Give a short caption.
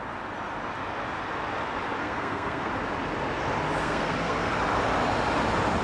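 Road traffic going by, several vehicles passing one after another, each a slow swell and fade in the noise.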